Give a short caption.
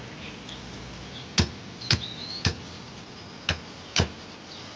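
Small birds chirping in short high calls over a soft background hiss.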